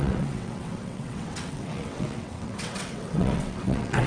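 Steady low background noise in a bare, empty room, with a few light clicks and knocks about one and a half seconds in and again near the end.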